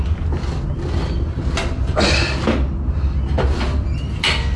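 A few knocks and scrapes of generator frame parts being handled and fitted, over a steady low rumble. The loudest knock comes near the end.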